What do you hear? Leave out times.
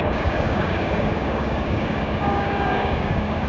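Passenger coaches of a diesel-hauled Indian Railways express rushing past at speed with wheel and rail clatter, easing off as the train draws away.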